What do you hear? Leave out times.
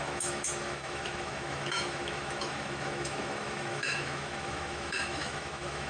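Metal spoon and fork clinking and scraping against a plate of rice during eating.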